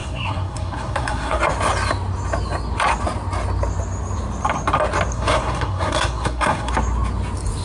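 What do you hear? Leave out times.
Scattered clicks, taps and knocks as a plastic scooter front fender panel is handled and fitted into place and small metal screws are handled.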